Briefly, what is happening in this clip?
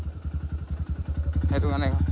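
Royal Enfield Himalayan Scram single-cylinder motorcycle engine running, a rapid, even pulse of firing strokes throughout.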